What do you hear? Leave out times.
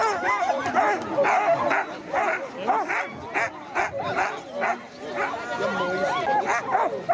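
Many harnessed sled dogs (huskies) barking, yipping and whining without a break, with calls from several dogs overlapping. This is the excited din of teams held back at a race start.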